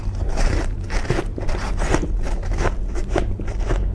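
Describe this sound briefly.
Crunching and crackling of a clump of compacted powdery ice (so-called carbonated ice) being bitten and chewed: a rapid, continuous run of crisp crunches.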